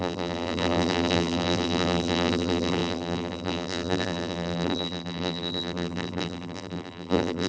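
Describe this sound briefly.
Budapest line 2 tram running, heard from inside the car: a steady rumble of steel wheels on rails with faint drawn-out wheel squeal at times.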